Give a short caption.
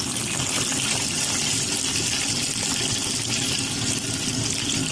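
Flour-coated chicken pieces deep-frying in hot oil: a steady sizzle with fine crackling.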